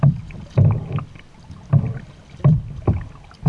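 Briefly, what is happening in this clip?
Kayak paddling: a double-bladed paddle dipping and splashing in the water, with irregular low thumps from the plastic kayak. The strokes come in bunches.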